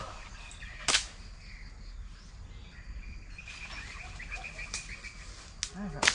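Several sharp snaps: a loud one about a second in, two fainter ones later, and another loud one near the end. A faint high trill sounds in the middle.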